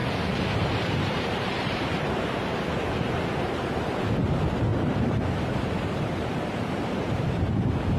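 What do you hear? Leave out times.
Muddy flash-flood water rushing over a stone terrace wall, a steady dense rush, mixed with wind buffeting the microphone.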